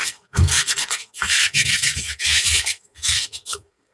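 Fingers rubbing a printed photo flat onto a sketchbook page, a run of short, hissy strokes of skin and paper on paper.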